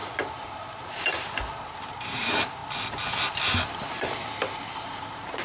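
Hand handling and turning an old outboard motor's propeller on its lower unit: scattered light clicks and rubbing, with two short swells of rustling noise a little before and after the middle.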